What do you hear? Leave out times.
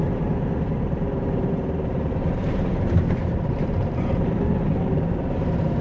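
Isuzu 2PG-LV290N3 city bus's four-cylinder turbo diesel engine running with a steady drone.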